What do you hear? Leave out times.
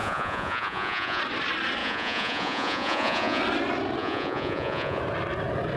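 Aermacchi MB-339 jet trainer's turbojet roaring through a low display pass. The roar is steady.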